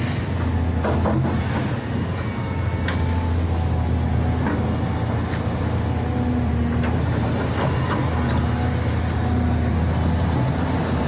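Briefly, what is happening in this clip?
Caterpillar 330D tracked excavator running, its six-cylinder diesel engine humming steadily while the hydraulic pumps whine, rising and falling in pitch as the boom and bucket are worked.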